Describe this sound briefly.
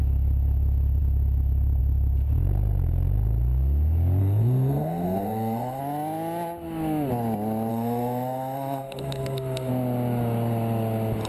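Exhaust of a 2005 Porsche Boxster S (987.1) flat-six running through a Milltek cat-back system and Cayman manifolds, heard right at the tailpipes while driving.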